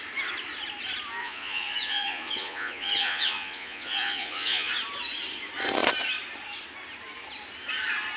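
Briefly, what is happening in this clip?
A flock of domestic geese honking and calling continuously, many short calls overlapping.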